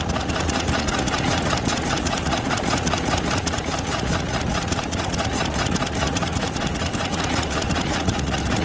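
Small vintage Lorenz stationary engine running steadily, with a quick, even beat of firing strokes.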